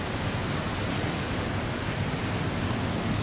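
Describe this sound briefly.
Steady rushing noise of the Manavgat waterfall's falling water, even throughout.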